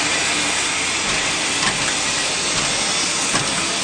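Steam locomotive No. 734, a 2-8-0 Consolidation, hissing steadily with escaping steam, with a couple of faint clicks.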